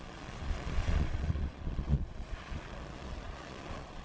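Jewel Geyser erupting: its water jet splashing and hissing steadily. Wind buffets the microphone in uneven low gusts over it.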